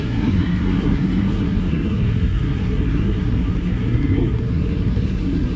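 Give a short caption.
Sport-bike engines and wind rush heard from an onboard camera while riding at road speed.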